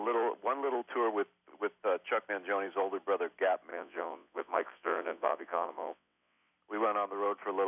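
Only speech: a man talking, with a brief pause a little after five and a half seconds in.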